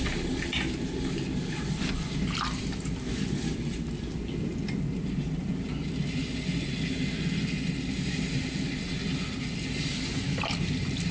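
Wet clay squishing and sliding under the hands on a spinning potter's wheel as the lump is coned up and pressed back down to homogenize it, with a few sharp clicks. A steady low hum from the wheel runs underneath.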